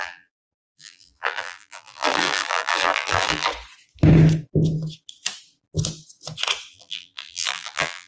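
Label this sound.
paper cutting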